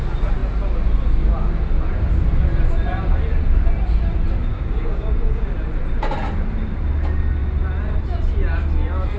Sec., Chang'an E. Rd., Taipei - walking
walking on the Road, Traffic Sound, Motorcycle Sound, Pedestrians on the road, Binaural recordings, Zoom H4n+ Soundman OKM II
Taipei City, Taiwan, 8 February 2014, ~15:00